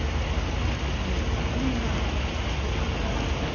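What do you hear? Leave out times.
Intercity bus's diesel engine running steadily under load as it climbs a rough dirt incline, a deep steady rumble under an even hiss.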